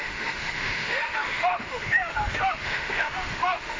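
Several voices shouting across the water from nearby yachts, in short high-pitched calls from about one and a half seconds in. Under them runs a steady rush of wind and water along the hull of a sailing yacht under way.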